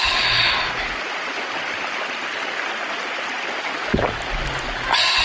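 Shallow rocky river flowing, a steady rushing hiss of water. A louder surge of hiss with a low rumble comes at the start and again near the end.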